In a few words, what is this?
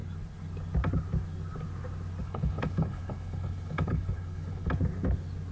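mouse click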